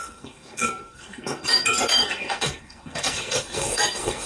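Metal fork clinking and scraping against a bowl while food is picked up, several sharp clinks with short ringing; the loudest come about two seconds in and near four seconds.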